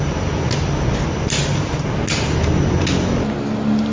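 Small plastic building-block wheels clicking as they are pressed onto the axle pins of a toy truck chassis: four sharp clicks about 0.8 s apart, the middle two loudest.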